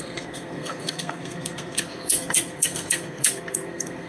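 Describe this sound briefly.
A week-old kitten suckling from a syringe nipple.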